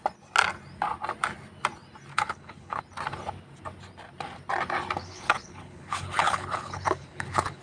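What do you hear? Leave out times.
Small hard plastic toy pieces clicking and tapping against the shelves and walls of a miniature plastic toy refrigerator as they are put in and moved about; irregular clicks.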